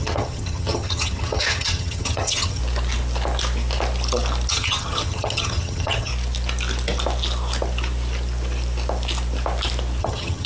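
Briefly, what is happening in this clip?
Close-up chewing and crunching of crispy deep-fried pork knuckle (crispy pata), with short sharp crackles throughout.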